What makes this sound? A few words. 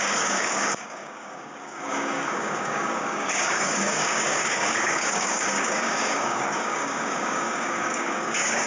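running water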